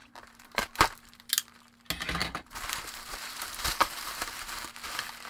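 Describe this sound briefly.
Plastic bubble wrap being handled and pulled open.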